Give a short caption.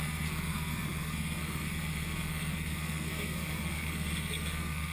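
Single-engine floatplane's piston engine and propeller running steadily at low power while taxiing on the water, a constant deep drone, with water rushing past the floats, heard from inside the cabin.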